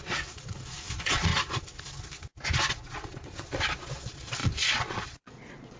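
A hand squelching and pressing into thick wet detergent paste over laundry in a washing-machine drum, with a few sharp wet squishes about every second or two, then quieter rubbing near the end.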